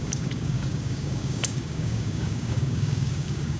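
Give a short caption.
A steady low rumble throughout, with a few short sharp ticks scattered through it.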